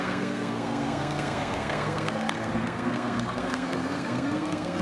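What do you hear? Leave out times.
Several stripped-out small hatchback race cars' engines revving hard, their pitch rising and falling as they race and slide on a muddy track.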